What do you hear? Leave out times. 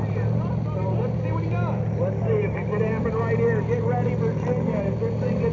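An engine running steadily at idle, a low even drone, under several people talking at once.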